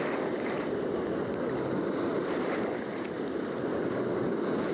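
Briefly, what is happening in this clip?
Waves washing and churning in a wave pool, the water sloshing right at the microphone in a steady rush.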